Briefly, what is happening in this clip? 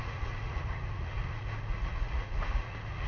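Boat motor running at a steady speed, a constant low drone, with water rushing past the hull and wind buffeting the microphone.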